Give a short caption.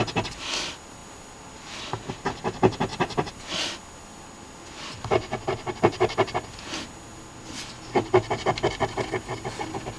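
Coin scraping the latex coating off a paper scratch-off lottery ticket.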